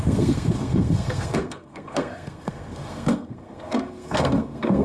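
Lorry trailer rear doors being unlatched and opened: a rough rattling scrape, then a string of about six sharp metal clunks and knocks from the handles and door locking gear.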